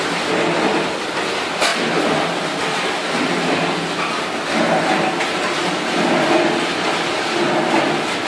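Electric rotary drum sieve running, soil and grit rattling steadily inside the turning mesh drum as it is shovelled in and sifted. A sharp knock comes about one and a half seconds in and again near the end.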